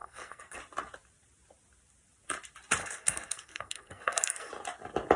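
Pages of a picture book being turned and handled: faint paper rustling and crinkling with light clicks, in two spells with a short quiet gap between them.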